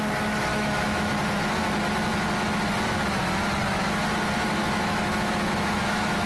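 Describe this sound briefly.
Cheerson CX-20 quadcopter's brushless motors and propellers humming steadily, heard close up through the camera carried on the drone.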